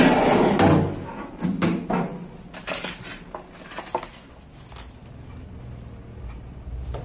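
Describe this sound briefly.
Handling of aluminium foil food trays.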